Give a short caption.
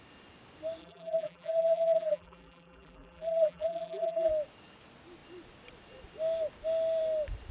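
Hand-whistle through cupped hands, blown as owl-like hoots.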